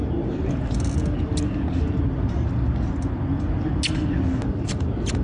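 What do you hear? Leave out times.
Steady low rumble of outdoor traffic.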